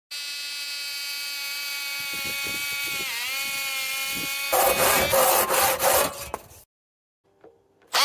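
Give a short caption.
Cordless drill running.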